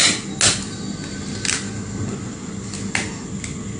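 Egg shell tapped against the rim of a stainless steel bowl to crack it: two sharp taps in the first second, then a couple of fainter clicks.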